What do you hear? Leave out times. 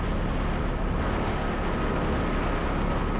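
Steady rumble of a vehicle on the move, with a faint steady whine through most of it.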